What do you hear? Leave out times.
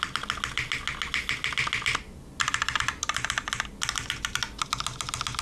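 Typing on a full-aluminium GHS.RAR mechanical keyboard with lubed Hyperglide Cherry MX Black linear switches, a full aluminium plate and GMK keycaps: runs of fast keystrokes in bursts with short pauses between them.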